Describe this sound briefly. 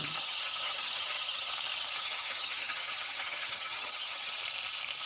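Hot oil sizzling steadily around a whole fish shallow-frying in a non-stick pan.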